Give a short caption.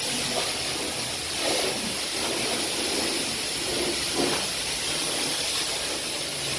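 High-pressure car wash spray wand hissing steadily as it blasts water onto an SUV's body, with brief dips and surges as the jet moves over different panels.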